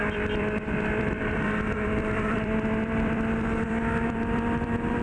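Honda CB600F Hornet's inline-four engine pulling steadily at highway speed, its pitch rising slowly as the bike gathers speed, under heavy wind noise on the microphone.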